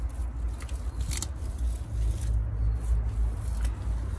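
Salad greens rustling as they are handled in a plastic colander, with a few light scrapes and clicks, over a steady low rumble on the microphone.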